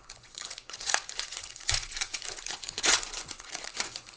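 Wrapper of a Panini Prizm trading card pack being torn open and crinkled by hand, with sharp crackles about one, two and three seconds in.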